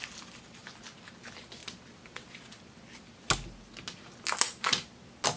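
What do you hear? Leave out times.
Glossy black glitter slime worked by hand: faint sticky crackles as it is stretched and twisted.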